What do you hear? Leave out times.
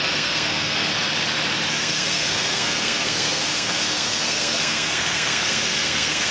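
Aircraft engine and airflow noise heard inside the cabin in flight on the way in to land.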